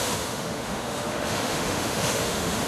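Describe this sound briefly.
Baltic Sea surf on a sandy beach.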